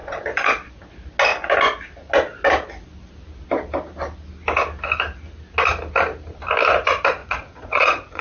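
Steel scribe scratching layout lines into a painted aluminum plate along a metal rule: a string of short, irregular scrapes and light clicks.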